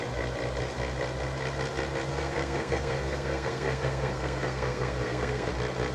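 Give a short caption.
Compact tractor engine running steadily under load, driving a rear-mounted snow blower that is clearing snow.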